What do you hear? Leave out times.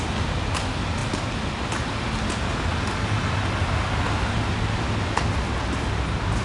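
Steady low rumble and hiss of a subway station's stairway and passages, with a few faint, irregular clicks.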